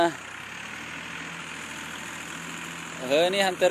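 Tractor engine running steadily in the distance, a faint low hum under light outdoor hiss.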